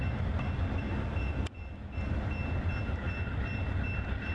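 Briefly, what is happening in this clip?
Amtrak passenger train passing on curved track, its diesel locomotive and wheels making a steady rumble.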